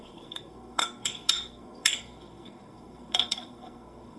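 A metal spoon clinking against a glass measuring cup as it scrapes the cup out over a glass mixing bowl: about ten sharp clinks at irregular intervals, some in quick pairs.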